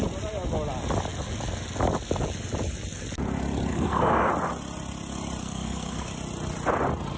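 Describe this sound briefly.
Motorcycle engine running while riding, with wind noise.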